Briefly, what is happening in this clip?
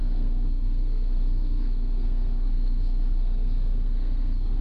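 A ferry's engine running steadily underway, a constant low drone with a steady hum over it, and wind buffeting the microphone.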